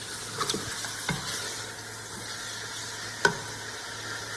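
Mutton pieces sizzling as they fry in hot oil in an aluminium pressure cooker, browning. A wooden spoon stirs them, knocking against the pot a few times, loudest about three and a half seconds in.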